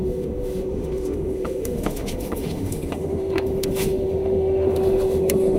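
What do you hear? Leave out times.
Electric trolling motor on a fishing kayak humming steadily at one pitch, with light scattered clicks over it.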